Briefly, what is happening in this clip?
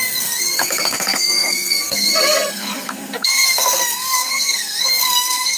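Cordless impact driver running screws into pine frame joints.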